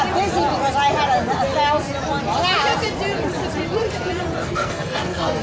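Indistinct chatter of several people talking at once, with a general crowd babble behind it.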